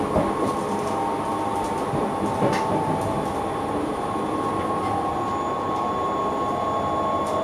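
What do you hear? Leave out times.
Inside the cab of an NS SLT electric multiple unit crawling over station points: a steady electric drive hum with a few sharp clicks as the wheels cross rail joints and switches.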